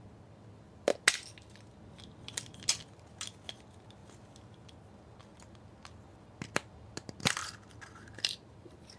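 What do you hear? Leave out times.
A coin is dropped into a capsule-toy vending machine and its dial is cranked, with a burst of loud ratcheting clicks and rattling, and a capsule tumbles out. After a pause.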